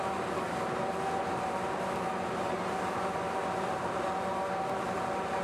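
John Deere 7350 self-propelled forage harvester with a 676 corn head chopping corn silage under load. It runs loudly and steadily, with a constant high whine over the engine noise, mixed with the tractor pulling the forage wagon alongside.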